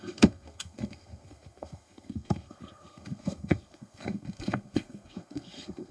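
Wooden cabinet cover panel being handled and fitted into its opening, with its metal hinges and latches worked: a run of irregular light knocks and clicks, the sharpest about half a second in.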